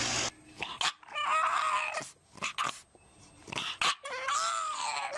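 A dog vocalizing: two drawn-out whining, grumbling calls about a second each, the second sliding down low at its end, with scattered clicks and knocks between. A loud steady noise cuts off abruptly in the first half-second.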